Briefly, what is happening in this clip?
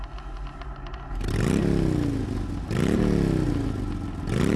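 Polaris RZR 570 side-by-side's single-cylinder engine running at a steady speed.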